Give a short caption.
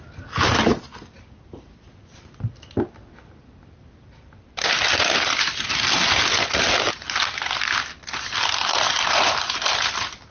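Parchment paper and aluminium foil crinkling and rustling in irregular bursts as they are pressed down and tucked over a baking tray.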